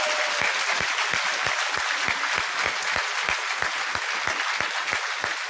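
Audience applauding, with steady clapping and one set of sharper claps standing out about three times a second.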